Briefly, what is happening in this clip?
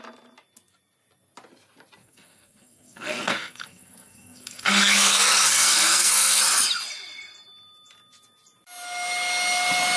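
Scattered clicks and knocks as pipe clamps are worked on a glued-up pine panel.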